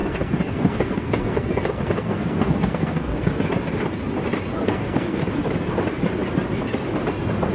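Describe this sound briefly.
Freight train of tank cars rolling past close by: a steady rumble of steel wheels on rail with scattered clicks and clanks as the wheels cross the rail joints.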